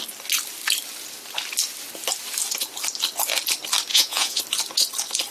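Close-miked chewing of grilled pork, with irregular wet mouth smacks and clicks, several a second.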